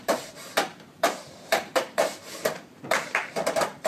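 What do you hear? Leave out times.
Rhythmic hand percussion.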